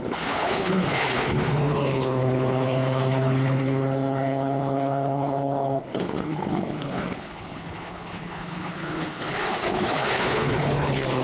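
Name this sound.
rally car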